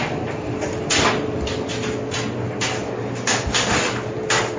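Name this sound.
footsteps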